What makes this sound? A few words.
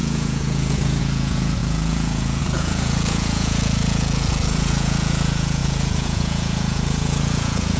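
lawn mower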